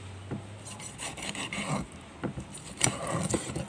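Kitchen knife scraping a whole tilapia on a wooden chopping board, scaling and cleaning it: two spells of rasping strokes, with a few short knocks of the knife and fish against the wood.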